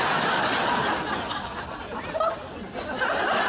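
Sitcom studio audience laughing; the laughter dies down around the middle and swells again over the last second or so.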